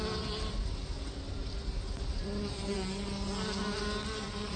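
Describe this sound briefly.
A flying insect buzzing close by: a steady wing hum that wavers a little in pitch.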